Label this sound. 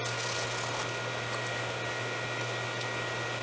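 motor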